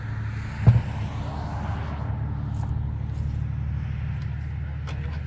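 A steady low rumble like an engine running nearby, with one sharp knock about a second in and a few light clicks near the end as items are loaded into the back of a car.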